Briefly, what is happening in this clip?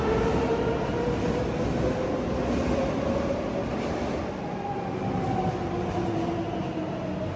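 Madrid Metro electric train pulling along the platform, with a steady low rumble of wheels on rail under the whine of its traction motors.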